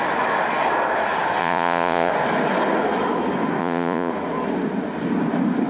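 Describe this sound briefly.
Airbus A320 jet engines at takeoff power.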